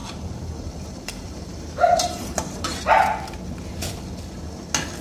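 A metal slotted spoon clinking a few times against a stainless steel pot as blanched broccoli is scooped out of the water. Around the middle, two short barks from a dog.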